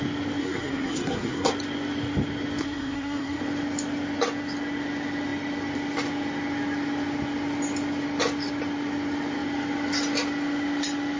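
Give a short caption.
Electric forge blower running with a steady hum, overlaid with scattered sharp clinks and knocks of hot iron being worked with tongs and hammer.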